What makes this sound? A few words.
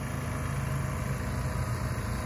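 engine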